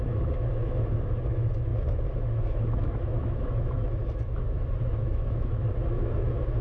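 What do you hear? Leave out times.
Steady wind rush buffeting the microphone of a handlebar-mounted camera on a moving road bike, with tyre noise from the asphalt beneath.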